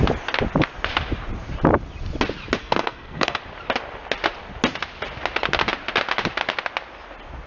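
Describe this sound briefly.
Aerial fireworks shells bursting in quick, irregular succession.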